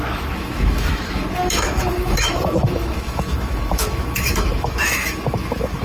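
Metal fork clinking against a frying pan as vegetables are turned and fried fish moved into it: a handful of sharp clicks spread over the few seconds.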